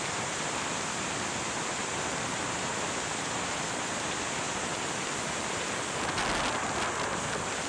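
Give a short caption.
Heavy rain falling steadily, a dense even hiss.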